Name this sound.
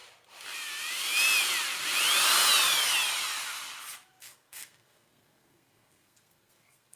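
electric drill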